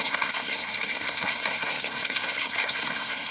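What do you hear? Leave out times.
Water running steadily, an even continuous rush.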